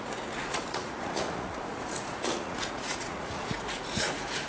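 A few faint, brief scrapes and crinkles: a craft knife slicing off excess OPP packing tape from a model boat hull, and the taped hull being handled.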